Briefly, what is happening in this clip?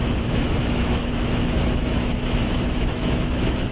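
Wind rushing over the microphone of a motorcycle riding at steady highway speed, with the Bajaj Pulsar NS200's single-cylinder engine running steadily underneath.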